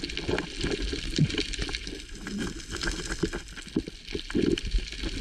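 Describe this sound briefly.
Underwater sound picked up through an action-camera housing at a rocky seabed: water sloshing and gurgling around the housing, with many scattered sharp clicks.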